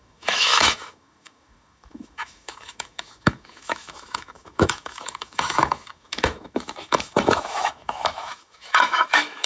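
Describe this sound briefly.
A model locomotive's clear plastic case and packing insert being opened and handled: irregular clicks and taps of hard plastic with short rustles and scrapes.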